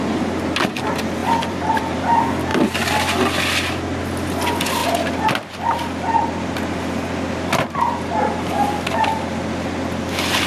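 Occasional sharp knocks and clatter of metal sheet trays as raw pork is shifted on a metal roasting box. Under them runs a steady low hum, with short high chirps recurring throughout and brief stretches of hiss.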